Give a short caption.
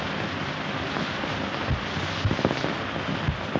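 Steady hiss with scattered crackles and pops, the surface noise of an old optical film soundtrack, with no dialogue over it.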